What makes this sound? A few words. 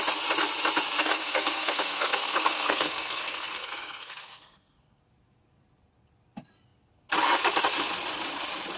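car engine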